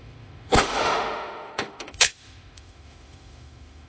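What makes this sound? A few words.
gunshot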